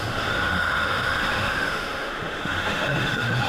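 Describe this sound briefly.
Scuba diver breathing underwater through a regulator.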